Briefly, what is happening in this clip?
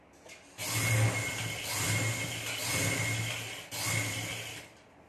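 Electric sewing machine running as it stitches through fabric, in two runs.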